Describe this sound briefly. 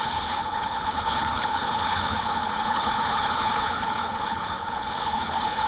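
Riding noise from an e-bike on the move: steady wind and road noise with a constant mid-pitched whine.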